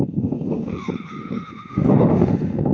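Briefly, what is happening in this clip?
Sheep bleating.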